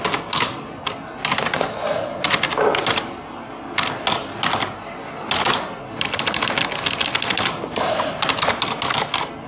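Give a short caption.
Computer keyboard being typed on in quick runs of keystrokes separated by short pauses, with a few louder single key presses.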